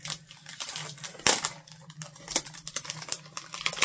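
Crinkling and clicking of a clear plastic packaging sleeve and card being handled as a necklace is taken out, with a sharp click about one and a half seconds in.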